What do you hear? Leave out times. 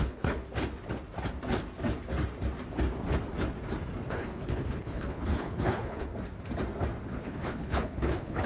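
Small belt-driven jaw crusher running, its jaw and flywheels making a fast, even rhythm of knocks, with rocks grinding and cracking as they are fed between the jaws and crushed.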